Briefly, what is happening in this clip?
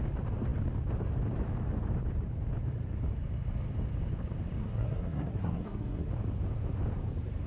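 Motorcycle running at road speed, engine noise mixed with heavy wind rush on the camera microphone.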